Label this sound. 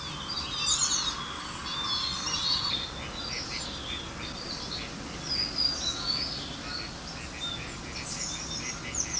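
goose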